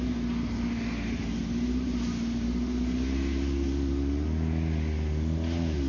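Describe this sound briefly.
Yamaha YZF-R1 inline-four engine idling steadily.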